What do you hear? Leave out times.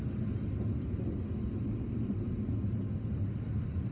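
Automatic car wash machinery heard from inside the car's cabin.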